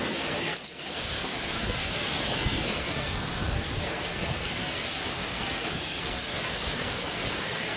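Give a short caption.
Steady sea ambience of waves washing, with wind, swelling gently now and then.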